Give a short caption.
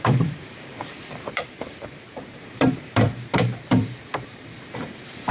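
Sharp, irregular blows of a tool striking bamboo, some single and some in quick runs of two to four.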